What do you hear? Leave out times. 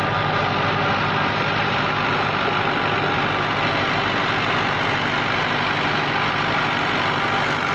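Mahindra Arjun 555 Power Plus tractor's diesel engine running steadily under load while it drives a 7-foot Sonalika rotavator tilling through the soil.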